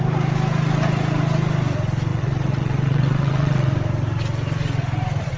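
Motorbike engine running steadily under load, heard from the pillion seat, with a fast even pulse in its note. It dips slightly in level near the end.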